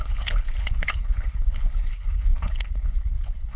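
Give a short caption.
Sea water sloshing and splashing around a swimming dog, heard through a GoPro strapped to her back. It is a steady low rumble with frequent sharp splashes and clicks as she paddles.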